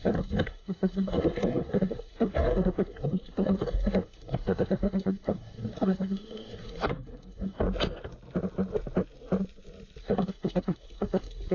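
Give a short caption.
Muffled underwater sound picked up by a camera in a waterproof housing. Water rushes and there are dense, irregular knocks and rumbles as a spearfisher moves and handles a wooden speargun and a speared gilthead sea bream, with a low hum that comes and goes.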